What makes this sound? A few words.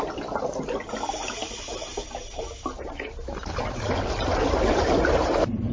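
water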